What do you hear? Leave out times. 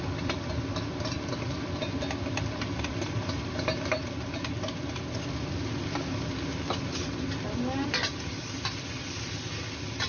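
Prawns sizzling in a hot stainless-steel wok as a ketchup and balsamic vinegar sauce hits the oil, with a metal spatula clacking and scraping against the wok as they are stir-fried.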